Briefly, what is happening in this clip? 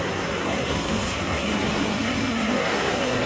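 JCB Loadall telehandler's diesel engine running under load, its pitch rising and falling as the machine works a concrete mixer bucket into a pile of aggregate.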